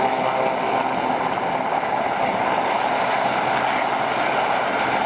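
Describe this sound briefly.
Westland Sea King search-and-rescue helicopter hovering low, its rotors and twin turbine engines giving a steady, unbroken noise.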